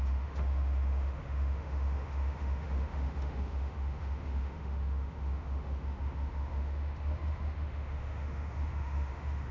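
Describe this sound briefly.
Heavy diesel earthmoving machinery running: a deep, steady engine rumble with a faint high whine over it.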